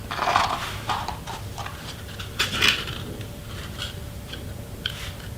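Stiff cardstock faintly rustling and crinkling as a small paper cone is rolled and pressed between the fingers, with a few light taps; the handling is busiest in the first second and again near the middle.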